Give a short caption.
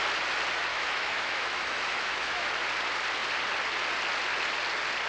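Audience applauding steadily, welcoming a speaker to the podium.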